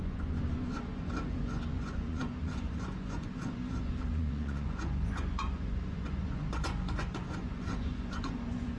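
A screwdriver turning a screw out of a metal bracket inside an opened rice cooker base: a run of small rubbing clicks, about three or four a second, with louder clusters of clicks near the end, over a steady low hum.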